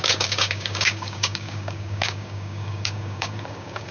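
Plastic snack bag crinkling as it is handled: irregular sharp crackles, a cluster in the first second, a few scattered later and a louder one near the end.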